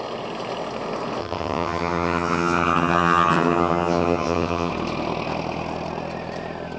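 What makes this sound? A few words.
motor vehicle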